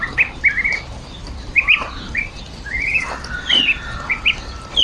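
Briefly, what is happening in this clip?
A brood of domestic goslings peeping constantly, many short high calls that slide in pitch, overlapping one another.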